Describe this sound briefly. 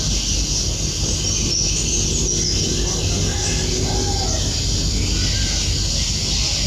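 Steady high-pitched chorus of insects chirring, faint but continuous.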